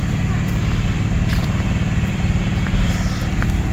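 A vehicle engine idles nearby, giving a steady low hum.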